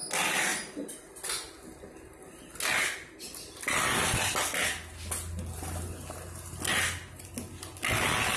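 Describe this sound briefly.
Packing tape being pulled off a handheld tape dispenser and pressed onto cardboard boxes, in a series of short rips, about seven in all.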